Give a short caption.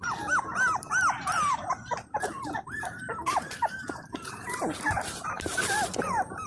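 Several young puppies whining and whimpering together, a rapid, overlapping stream of short high cries that rise and fall in pitch.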